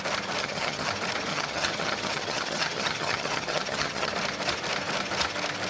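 Old stationary hit-and-miss engine running, its heavy flywheels turning, with a rapid, even mechanical clatter.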